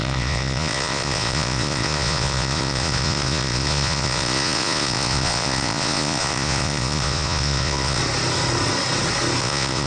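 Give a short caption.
ATV (quad bike) engine running steadily at trail-riding pace, heard from on board.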